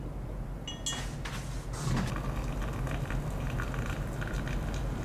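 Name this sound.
pouring water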